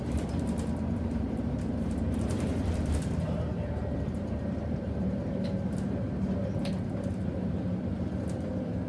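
Scania K94UB city bus's five-cylinder diesel engine running under way, heard from inside the passenger cabin with road noise. A couple of short rattles come in the second half.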